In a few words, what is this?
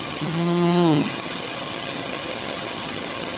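human voice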